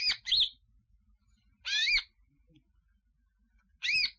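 Female green leafbird (cucak hijau) calling: clear, looping whistled notes in three short phrases about two seconds apart, the first and last made of two quick notes, the middle one of a single note. It is the female's call used as a bird-trapping lure.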